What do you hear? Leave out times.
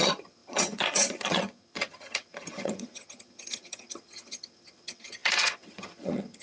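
Long steel bolts, nuts and washers clinking and scraping against flat steel bars as they are handled and taken apart, in irregular bursts of metal clatter with a few sharper knocks.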